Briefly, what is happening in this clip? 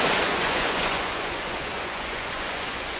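Ocean surf on a beach.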